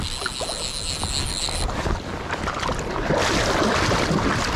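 A hooked smallmouth bass splashing and thrashing at the water's surface, a burst of splashing from about three seconds in that lasts over a second. Before it, a high, slightly wavering whine for about two seconds.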